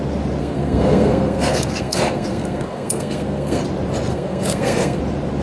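Stainless steel toilet-partition gravity hinge being swung open and shut by hand: metal scraping and rubbing in a few short strokes, with one sharp click a little past the middle.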